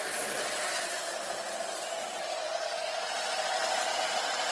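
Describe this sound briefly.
Wet sandblasting gun run off a car-wash pressure washer, spraying sand and water against aluminium engine parts inside a steel blast box.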